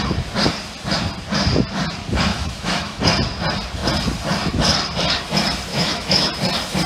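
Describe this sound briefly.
FS class 640 steam locomotive 640.003 working through, its exhaust chuffing in a quick, even beat over a steady hiss of steam, growing louder as it draws near and passes.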